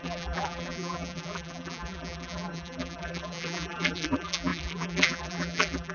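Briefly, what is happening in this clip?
Background chatter of spectators, with a series of short sharp steps on asphalt.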